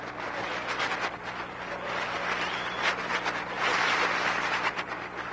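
Large theatre audience applauding after a punchline, with the applause swelling about three and a half seconds in.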